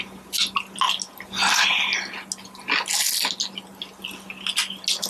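Close-miked eating sounds: scattered wet mouth clicks and chewing, with two longer, louder stretches of noise about a second and a half and three seconds in.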